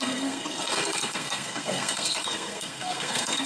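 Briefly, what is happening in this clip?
Old Honda Supra motorcycle engine, with its cylinder head removed, being kicked over again and again with the kick-starter.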